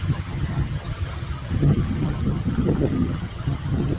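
Wind buffeting the phone's microphone as a continuous low rumble, with the ocean surf breaking on the rocks below underneath it.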